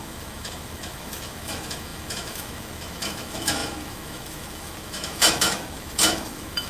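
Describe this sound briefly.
Budgerigar eating cucumber slices off a plate: irregular small clicks and taps of its beak.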